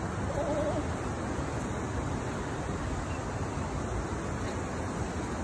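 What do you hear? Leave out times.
Steady rushing of river water.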